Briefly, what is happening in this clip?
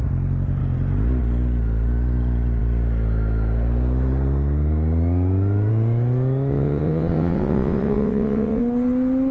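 Kawasaki Z1000 inline-four through an Arrow aftermarket exhaust, pulling away under acceleration.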